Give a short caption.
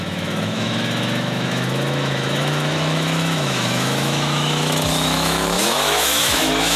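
Turbocharged Chevrolet Silverado V8 pulling hard at full throttle in a roll race.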